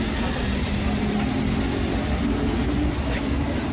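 Steady low rumble of street traffic, with a faint engine hum in the second half.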